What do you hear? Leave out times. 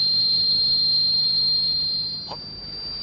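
Steady high-pitched test tone driving a sand-covered vibrating plate, with a constant hiss underneath.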